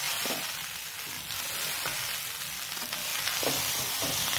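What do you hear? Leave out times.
Vegetable fried rice sizzling steadily in a hot pan while a spatula stirs it, with short scrapes against the pan over and over.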